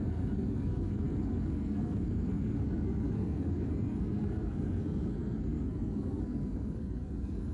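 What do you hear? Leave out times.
Loud, steady rumble inside the cabin of a Boeing 757-300 rolling out on the runway after touchdown: engine noise and wheel rumble as the jet slows.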